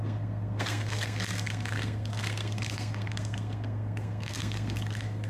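Plastic wrapper of an Oreo package crinkling and crackling in irregular clusters as it is handled, starting about a second in. A steady low hum runs underneath.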